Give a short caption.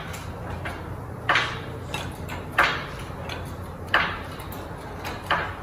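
Craftsman hydraulic floor jack being worked by its long handle.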